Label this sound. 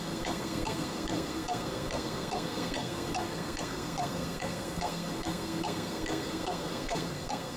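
clock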